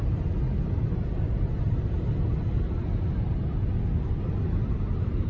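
Loud, steady rumble of road and wind noise picked up inside a moving car. It starts abruptly at the very beginning.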